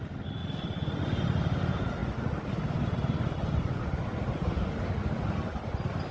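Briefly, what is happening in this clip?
Steady low rumble of a motorcycle being ridden through town traffic.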